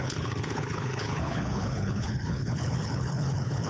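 Steady low rumble of a motor vehicle's engine running, loud and unbroken.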